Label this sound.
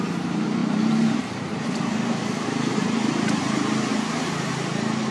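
engine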